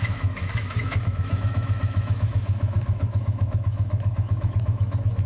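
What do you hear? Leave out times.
Yamaha Y15ZR's 150 cc single-cylinder four-stroke engine started remotely by the auto-start alarm.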